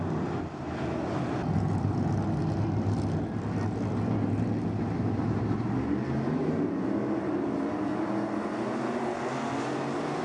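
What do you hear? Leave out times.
A pack of USRA Modified dirt-track race cars running at racing speed, their V8 engines overlapping. The engine notes climb and fall over and over as the cars accelerate and lift through the laps.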